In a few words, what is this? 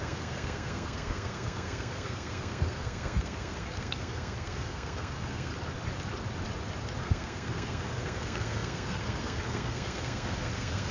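rain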